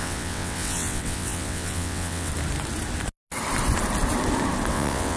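Wind buffeting the microphone outdoors, a steady rumbling hiss that drops out for a moment about two-thirds of the way through.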